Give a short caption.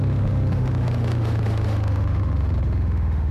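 Kawasaki Ninja parallel-twin engine heard through an aftermarket carbon-fibre slip-on muffler, recorded right beside the exhaust while riding, under heavy wind and road rush. The engine note holds steady.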